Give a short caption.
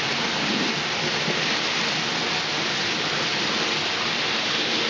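N-scale model trains running on the layout's track: a steady even rushing noise of wheels on rails, with a faint motor hum that shifts in pitch.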